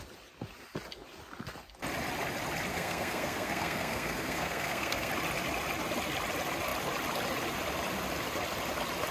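Scattered steps and knocks for about two seconds, then an abrupt switch to the steady rush of a mountain stream, which eases slightly near the end.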